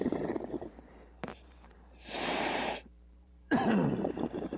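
A diver breathing through the regulator of the diving gear, heard over the dive radio: bubbling exhaust at the start, a hissing breath in a little after two seconds, then bubbling exhaust again from near four seconds.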